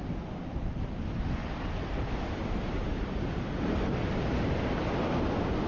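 Sea surf breaking and washing ashore, mixed with strong wind buffeting the microphone in low rumbles.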